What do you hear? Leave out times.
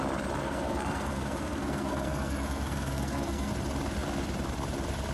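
Helicopter running close by, its rotor and turbine making a steady, pulsing drone.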